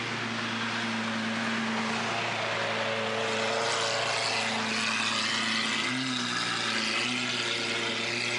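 Lamborghini Aventador SVJ's V12 engine running at low revs as the car rolls slowly past: a steady deep drone, with a short wobble in pitch about five and a half to six and a half seconds in.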